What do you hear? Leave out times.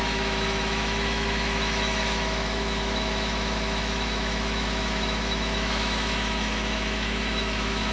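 Compact tractor's engine running at a steady speed while the tractor drives over a dirt driveway, heard close up from the operator's seat.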